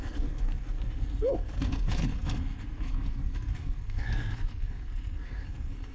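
Bicycle ride over a dirt forest trail: a steady low rumble of wind and tyres, with clicks and rattles as the bike goes over bumps and one brief squeak under one and a half seconds in.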